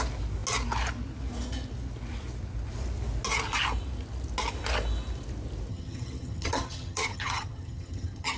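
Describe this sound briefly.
A metal utensil scraping and clattering against a metal pan while stir-frying wide rice noodles with beef and vegetables. The strokes come irregularly, singly or in quick clusters of two or three, over a steady sizzle of frying.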